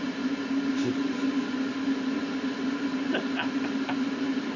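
Electric centrifugal blower running steadily, a constant hum over a rush of air. A few short sharp clicks come about three to four seconds in.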